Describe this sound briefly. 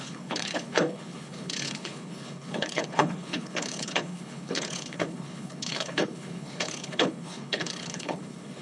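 Ratchet wrench clicking in short irregular runs as the bolts of a trailer hitch are turned.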